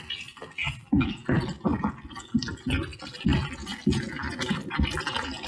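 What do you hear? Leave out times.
Wooden spoon stirring a thick, liquid sambal in a white ceramic dish: irregular wet sloshing and soft scraping.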